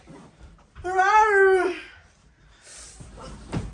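A woman's long wordless exclamation, held for about a second on one pitch and dropping at the end. Near the end comes a soft thud as she flops onto a bed.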